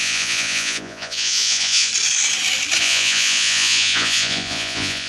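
Motorised toy train engine running on plastic track, its small electric motor and gears giving a steady high whir that dips briefly about a second in.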